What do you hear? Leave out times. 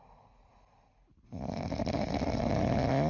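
A sleeping kitten snoring: slow breaths alternating louder and quieter, two rounds in all.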